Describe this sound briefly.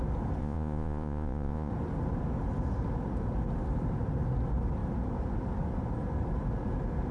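Steady road and engine noise heard from inside a moving car driving at street speed, an even low rumble throughout.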